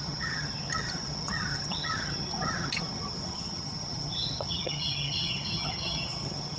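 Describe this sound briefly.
Woodland birds singing in repeated phrases: runs of short falling notes and quick chattering note groups, over a steady high-pitched insect drone and a low hum. Scattered light clicks and rustles come from deer fawns feeding with their noses in the dry leaf litter.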